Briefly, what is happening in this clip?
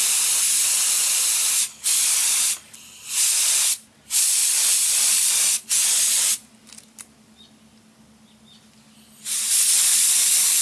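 HVLP gravity-feed spray gun atomizing paint, a loud hiss of air and paint.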